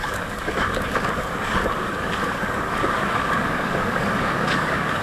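Steady rush of water along the hull of a six-person outrigger canoe moving at speed, with wind on the microphone and a few small splashes and ticks.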